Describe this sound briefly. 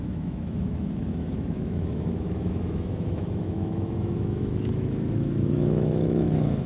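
Engines of parade vehicles driving past.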